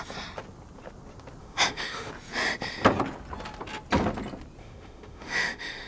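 A series of short rustles and knocks as people hurry up to and handle a wooden horse-drawn carriage, with a deeper wooden thunk a little past the middle.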